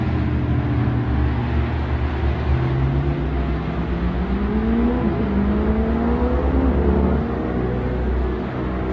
Jacksons Ln, Scarborough, UK - barry sheene classic 2009 ... practice ...
barry sheene classic 2009 ... practice ... one point stereo mic to minidisk ...